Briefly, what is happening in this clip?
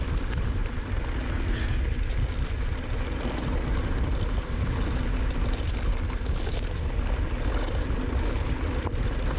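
Wind rushing over the camera microphone and mountain bike tyres rolling fast over a dirt singletrack: a steady loud rumble with light rattles from the trail.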